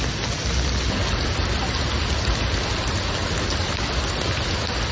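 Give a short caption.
Steady rain falling on foliage and wet ground, with scattered drips.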